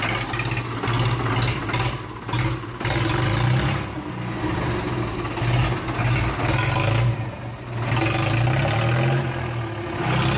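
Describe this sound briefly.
Ford 3600 tractor's three-cylinder engine revved again and again through a tall straight vertical exhaust stack, loud, its pitch rising and falling with each rev.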